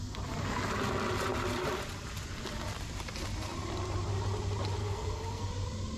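Ubco 2x2 electric motorcycle's front and rear hub motors (1,000 W each) giving a faint whine that glides in pitch as the bike rides away down a dirt trail, over a steady low rumble.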